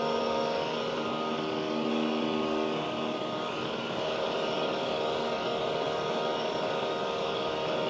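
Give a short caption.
Pressure washer starting up and running steadily, its motor and pump humming under the hiss of the water jet striking the aluminium fins of an air-conditioner evaporator coil as it is rinsed clean.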